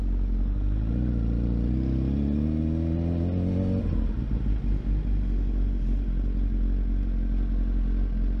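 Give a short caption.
Honda sportbike engine accelerating.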